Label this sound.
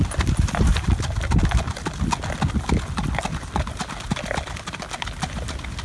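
horse hooves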